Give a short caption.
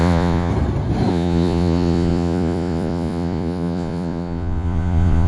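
Semi-trucks passing with their diesel engines rumbling.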